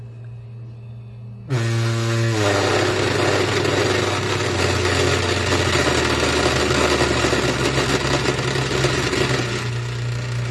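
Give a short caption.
Unmounted subwoofer driver of a Panasonic under-seat 100 W amplifier/subwoofer unit playing loud low sine-wave test tones from a signal generator.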